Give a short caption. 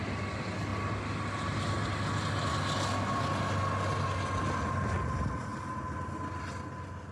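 Freight train of autorack cars rolling past with a steady rumble and clickety-clack of wheels on rail joints.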